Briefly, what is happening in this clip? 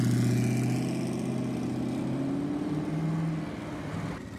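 Supercar engines from a Bugatti Chiron and a Ford GT driving off.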